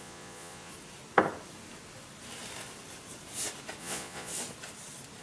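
A single sharp knock about a second in. It is followed by several soft rubbing strokes as a cloth rag wipes boiled linseed oil onto a wooden hand-plane tote.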